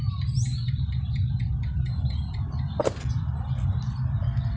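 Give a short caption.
Small birds chirping repeatedly in the background, with a steady high thin tone above them and a low steady hum underneath.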